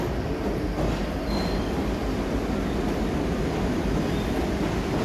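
New York City subway train pulling into the station along the platform: the steady noise of the cars rolling past, with one brief high squeal about one and a half seconds in.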